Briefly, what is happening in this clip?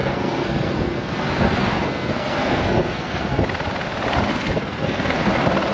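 Helicopter flying low, its rotor and engine heard over the road noise of a moving car.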